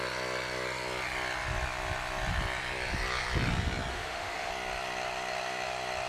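Hamron battery-powered portable tyre inflator's electric compressor running steadily while inflating a swim armband, with a few low bumps of handling in the middle.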